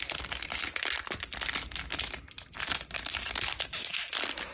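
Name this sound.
booster pack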